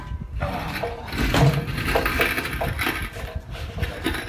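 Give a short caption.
Metal clinking and scraping from a 1996 Mazda Miata's transmission as it is pulled free and handled, with scattered sharp clicks.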